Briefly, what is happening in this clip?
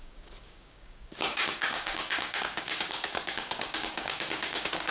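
A deck of oracle cards shuffled by hand in four bursts of rapid papery clicking.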